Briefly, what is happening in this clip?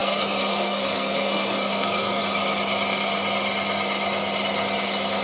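Benchtop bandsaw running and cutting a wooden board along a curve, a steady motor hum under the rasp of the blade.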